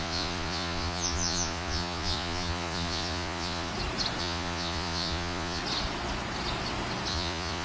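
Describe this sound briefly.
Night-time wildlife calls over a steady hiss.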